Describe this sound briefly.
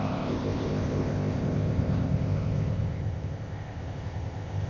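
Fire engine's diesel engine and PTO-driven fire pump running loud at pumping pressure.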